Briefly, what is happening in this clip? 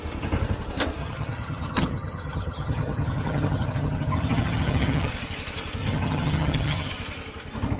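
John Deere Gator utility vehicle engine running under load as it tows a toothed infield drag across dirt. The engine pulses rapidly and rises and falls in loudness as the vehicle moves.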